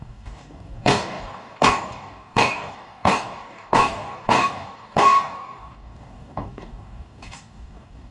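Seven gunshots in quick succession, about two every second and a half, each with steel targets ringing after the hit. A few faint clicks follow.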